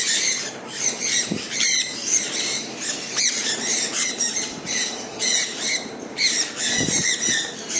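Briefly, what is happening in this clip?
A flock of sun conures screeching and squawking without a break, many birds calling over one another, with a few brief wing flaps in between.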